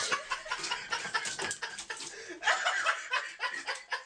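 A person laughing in short, breathy snickers.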